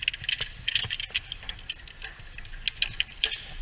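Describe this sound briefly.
Metal carabiners and rope-access devices clinking and clicking as they are handled on the rope: irregular sharp metallic clicks.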